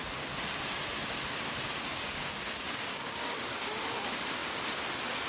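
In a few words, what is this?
waterfall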